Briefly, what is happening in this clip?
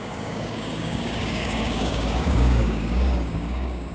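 A 1950 Mercedes-Benz 170Va's side-valve four-cylinder engine as the car drives by on cobblestones, growing louder and fading as it passes close, with tyre noise on the cobbles at the loudest moments.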